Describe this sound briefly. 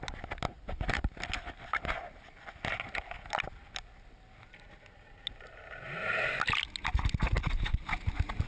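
Water heard through a submerged GoPro's waterproof housing: muffled sloshing and gurgling with irregular knocks and clicks as water hits the case.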